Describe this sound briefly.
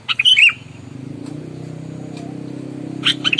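Sooty-headed bulbul (kutilang) singing.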